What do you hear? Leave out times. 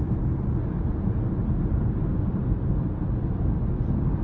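Steady low rumble of tyres and engine heard inside a car's cabin while it drives at highway speed.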